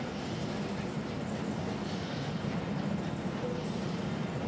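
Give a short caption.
Passenger coaches rolling past: a steady rumble of steel wheels on rail with rhythmic clicks as the bogies cross rail joints.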